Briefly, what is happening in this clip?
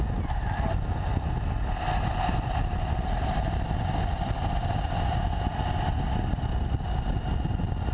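Motorcycle engine running at a steady road pace, heard from a camera mounted low on the bike, with strong wind rush over the microphone. The engine note drifts gently up and down.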